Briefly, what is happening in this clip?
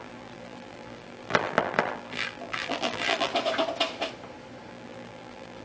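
Kitchen knives chopping mushrooms on plastic cutting boards: scattered groups of quick sharp taps.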